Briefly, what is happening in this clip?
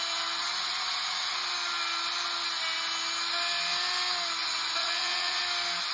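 Rotary tool with a small cutoff wheel running at a steady high whine, starting up at the outset, as it cuts along the edge of a plastic sensor housing. The pitch dips slightly now and then as the wheel bites into the plastic.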